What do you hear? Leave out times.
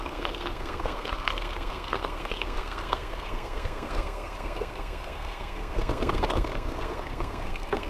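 Mountain bike rolling over gravel and grass: a steady rushing tyre noise with scattered rattles and knocks as the bike goes over bumps.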